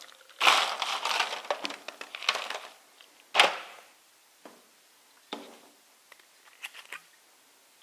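Partly blended frozen aronia berries knocked and scraped out of a blender beaker into a glass jar: about two seconds of rattling, scraping noise, then one sharp knock about halfway through, followed by a few light clicks.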